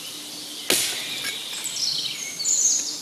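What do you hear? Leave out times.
Hatchet chopping a branch laid across a log.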